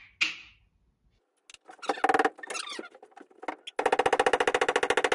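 Axe head being driven onto its wooden handle: two sharp knocks with a short ring early on, a few scattered knocks, then a fast, even rattle of knocks, about twenty a second, for the last two seconds.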